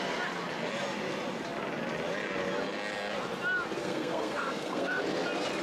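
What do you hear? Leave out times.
Several motoball motorcycle engines idling and blipping at low speed.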